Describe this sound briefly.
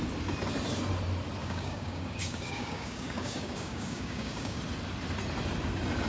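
Double-stack intermodal container train rolling past at close range: a steady rumble of steel wheels on the rails, with scattered sharp clicks and clacks from the wheels over the track.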